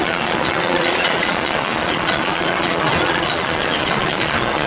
Zürich, Mythenquai, Schweiz - Bootshafen
Segelmasten im Wind. Kleines Flugzeug.